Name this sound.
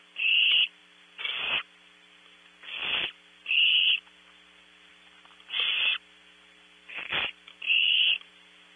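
barn owl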